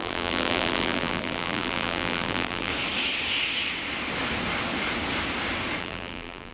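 N700 series Shinkansen passing straight through the station at high speed: a loud rush of air and wheel-on-rail noise that swells as the nose arrives, holds steady for about five seconds as the cars go by, then dies away near the end.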